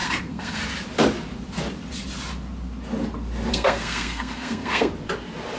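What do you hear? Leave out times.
Dell U2412M monitor and its stand being set down on a wooden desk shelf and shuffled into position: scattered knocks, clunks and rubbing.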